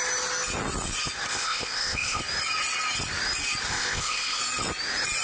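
Angle grinder with a cut-off disc cutting through a steel truck chassis rail. Its high whine holds steady for about a second, then sags and recovers in pitch again and again as the disc bites into the steel.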